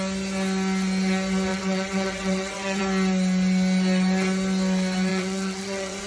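Electric detail (delta) sander running with a steady motor hum while it sands the old finish off a guitar body.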